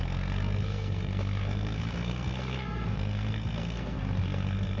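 A vehicle engine running steadily at a low, even pitch, like an off-road vehicle idling.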